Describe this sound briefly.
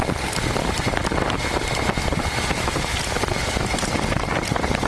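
Heavy wind rushing over the microphone, with vehicle running noise underneath.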